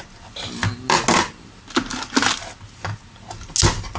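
Gold foil on a beer bottle's neck crinkling and tearing as a screwdriver tip scrapes and prods at it and at the metal cap, in a string of short sharp clicks and scrapes. The loudest is a single knock near the end.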